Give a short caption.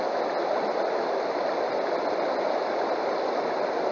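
Shallow river water rushing steadily over rocks and through a metal sluice box set in the current.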